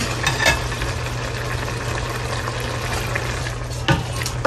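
Shrimp, vegetables and tortellini sizzling in a sauté pan with a steady hiss. A few light clicks and knocks come near the start and again near the end.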